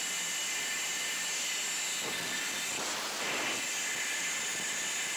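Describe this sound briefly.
Compressed air hissing loudly and steadily from an air chuck, blowing water-contaminated fuel out of a small Honda lawnmower engine's fuel tank. It swells a couple of times as the air stream shifts.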